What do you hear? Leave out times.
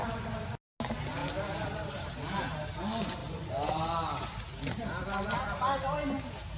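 Steady high-pitched insect drone over the forest, with faint, scattered, rising-and-falling vocal calls.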